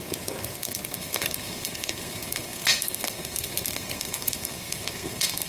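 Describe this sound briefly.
Wood campfire crackling, with irregular sharp snaps and pops over a faint hiss.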